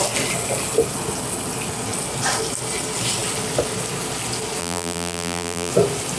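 Seasoned chicken drumsticks sizzling in hot oil in a stainless steel sauté pan, a steady hiss, with a few soft knocks as more pieces are laid into the pan.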